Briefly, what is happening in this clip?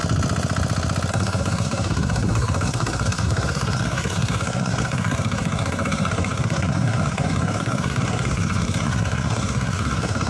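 A Kama 9 hp single-cylinder diesel engine on a power weeder runs steadily under load as the machine works through wet paddy soil. It makes an even diesel chugging at a constant level throughout.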